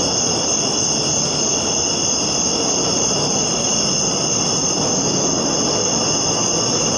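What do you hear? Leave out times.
Crickets chirping steadily in a high, even trill, over a soft low rushing noise that swells and eases through the first two-thirds.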